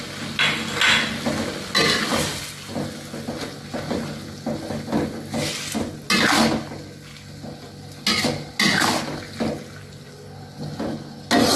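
Long metal spatula scraping and clanking against a metal wok while stir-frying water spinach in a little broth, in irregular strokes about a second apart, the loudest about six and a half seconds in.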